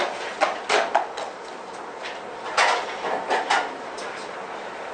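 Sheets of paper rustling and a series of sharp knocks and clatters as a tall wooden stool is picked up and handled.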